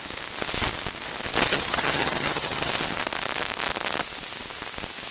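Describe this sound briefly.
Mountain bike ride down a dirt forest trail heard through a rider-mounted camera: continuous rushing, crackling noise from the tyres, rattling bike and wind on the microphone, swelling louder several times.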